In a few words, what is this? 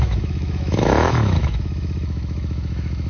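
motorcycle exhaust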